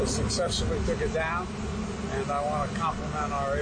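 A man speaking outdoors, his voice over a steady low rumble.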